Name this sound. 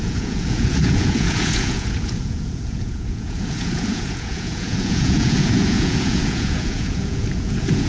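ocean waves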